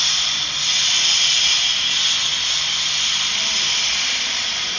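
A steady hiss that starts abruptly and holds level.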